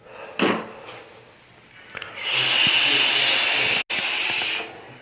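A long, steady hiss of breath through a vape during a big hit, lasting about two and a half seconds, after a short sharp breath about half a second in.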